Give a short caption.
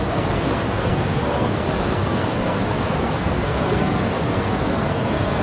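Steady rushing of flowing river water, an even hiss that does not change.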